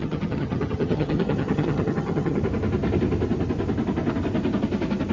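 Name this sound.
steam train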